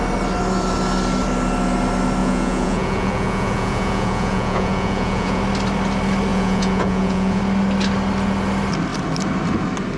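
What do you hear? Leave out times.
Flatbed tow truck's engine running steadily.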